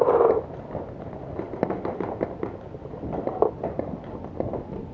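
Paintball markers firing across the field: irregular sharp pops, single and in quick strings, with the loudest pop about three and a half seconds in. A louder, duller burst of noise comes right at the start.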